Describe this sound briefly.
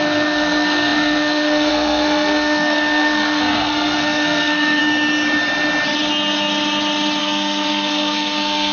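1325 CNC router's spindle milling clear acrylic sheet: a steady whine of held tones over a dense hiss from the cutter chewing through the plastic, the pitch shifting a few times as the cut goes on.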